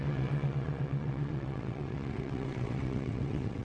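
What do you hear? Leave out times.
A departing passenger train passing close by.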